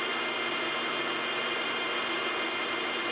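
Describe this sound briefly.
Cincinnati Tray-Top engine lathe running steadily while threading: a constant hum from the motor and geared headstock with a high whine of many steady tones from the gear train.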